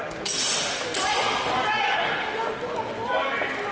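Two clashes of steel longsword blades, about half a second and a second in, each a sharp hit that rings briefly in a large hall; voices call out after them.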